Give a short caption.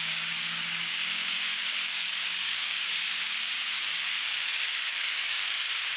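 Long HO scale freight train running fast around a spiral of model track: a steady, loud high hiss of many small metal wheels rolling on the rails.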